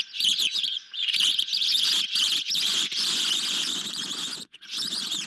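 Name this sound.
osprey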